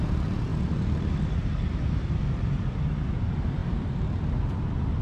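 Road traffic from cars and motorcycles on a busy multi-lane road: a steady, even rumble with no single vehicle standing out.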